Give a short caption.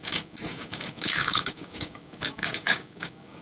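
Irregular clicks, taps and rustles of hands working at a stainless steel mixing bowl as batter ingredients go in, an egg cracked into it among them.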